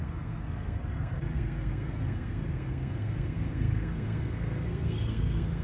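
Steady low outdoor rumble of ambient background noise, with no distinct events.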